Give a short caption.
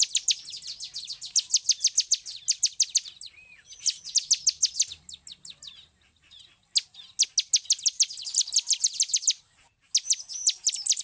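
Bar-winged prinia (ciblek) singing loudly.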